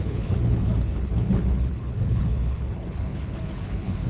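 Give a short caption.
Stadler FLIRT (Sm5) electric commuter train heard from the driver's cab, running with a steady low rumble.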